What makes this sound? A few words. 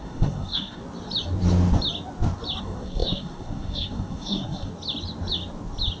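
bird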